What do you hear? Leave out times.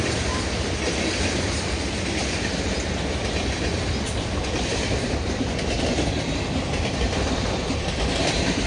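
Freight train cars, tank cars and gondolas, rolling past close by: a steady rumble of steel wheels on rail with a clickety-clack and occasional sharp clicks.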